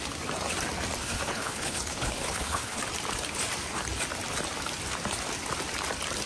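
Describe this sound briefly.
Steady rain falling in woods: an even hiss with many irregular small ticks of drops striking close to the microphone.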